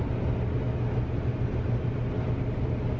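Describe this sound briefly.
John Deere combine running at harvest, heard from the cab: a loud, steady low hum from the engine and threshing machinery.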